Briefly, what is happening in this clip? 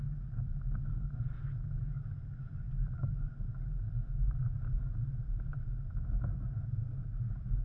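Jeep Wrangler driving slowly over a rocky dirt trail, heard from a hood-mounted camera: a steady low rumble of engine and running gear, with occasional knocks as the wheels go over rocks.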